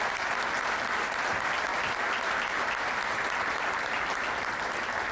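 Audience applauding steadily, the clapping starting to die down near the end.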